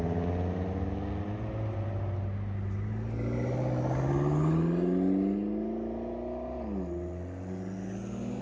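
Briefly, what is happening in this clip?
Modified car engines accelerating away, the exhaust note climbing in pitch and dropping back again and again as gears change, fading as the cars pull off.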